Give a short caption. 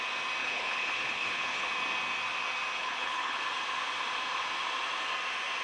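Electric heat gun running.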